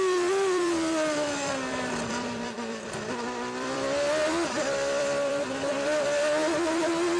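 Benetton B189's Ford V8 racing engine heard onboard at high revs; the pitch falls steadily over the first three seconds as the car slows into a corner, then climbs again as it accelerates out, with a brief wobble about four and a half seconds in, and holds high near the end.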